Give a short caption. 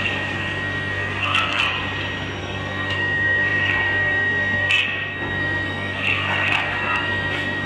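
Steady high-pitched whine and low hum from a running induction melting furnace and its power panel, over the general machinery noise of a foundry.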